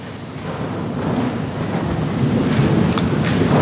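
A congregation rising to its feet: a rustling, shuffling noise of bodies, clothing, feet and pages that grows steadily louder.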